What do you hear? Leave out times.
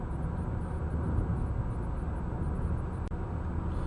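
Steady road and engine noise of a car driving on a highway, heard inside the cabin as a continuous low rumble.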